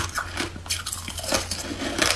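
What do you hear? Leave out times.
A person biting and chewing mouthfuls of crushed, frosty ice: a fast, continuous run of crunches with brief lulls between mouthfuls.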